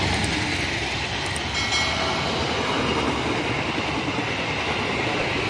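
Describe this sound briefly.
Diesel-hauled passenger train passing through at speed.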